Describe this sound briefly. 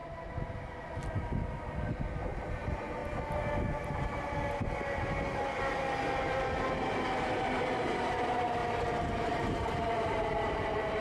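Bombardier Electrostar electric multiple unit passing close by: its traction motors whine in several tones that fall steadily in pitch as the train slows, over the rumble and clatter of wheels on the rails.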